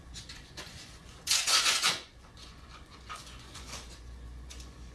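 A hook-and-loop strap on a dog's hock brace being pulled open: one short, loud rip about one and a half seconds in, with small clicks and rustles of the strap and the plastic brace being handled around it.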